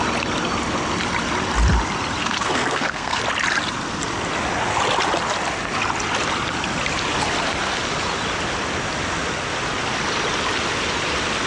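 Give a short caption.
Steady rush of river water at a rocky dam.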